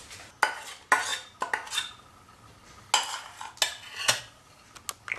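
A stainless steel saucepan being handled over a plastic mixing bowl, knocking and clinking against metal several times in separate sharp strikes with a short ring.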